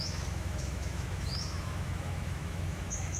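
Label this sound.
bird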